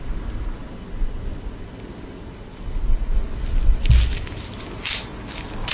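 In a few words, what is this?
lighter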